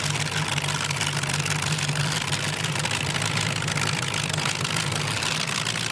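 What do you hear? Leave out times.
Rover 3.5-litre aluminium V8 in a 1948 Volvo T22 tractor, running loud and steady through short open exhaust stacks.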